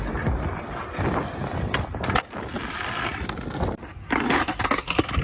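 Skateboard wheels rolling on rough asphalt, with several sharp clacks of the board hitting the ground.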